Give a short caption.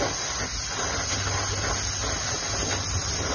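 Oxy-acetylene welding torch.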